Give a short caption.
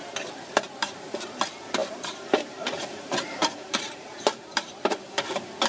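A metal spatula and fork clanking and scraping against a steel wok while noodles and vegetables are stir-fried, with quick, irregular clacks over a light sizzle.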